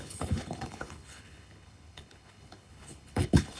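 Pages of a picture book being turned and handled: soft paper rustling with a few low knocks, the loudest a pair of thumps about three seconds in.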